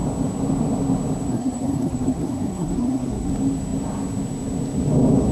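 Rolling thunder: a long, low rumble that swells again about five seconds in.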